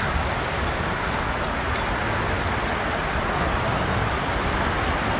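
Steady rushing noise of a bicycle ride: wind on the microphone and tyres rolling on the path, with a fluctuating low rumble.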